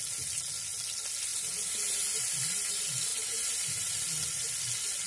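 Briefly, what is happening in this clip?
Hot oil in a kadhai sizzling as whole stuffed small round brinjals are set into it one after another.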